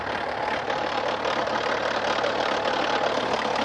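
BMW 535d's N57 straight-six diesel idling with an abnormal clatter, a sound as if the engine were about to break. It closely resembles a stretched timing chain, but the cause turned out to be a rocker arm that had come loose and slipped out of place in the valvetrain.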